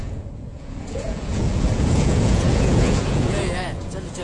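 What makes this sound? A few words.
wind noise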